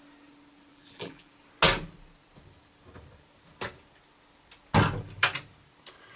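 Wooden cabin doors and their latches being handled: a handful of sharp knocks and clunks, the loudest about one and a half seconds in and again about four and a half seconds in, over a faint steady hum.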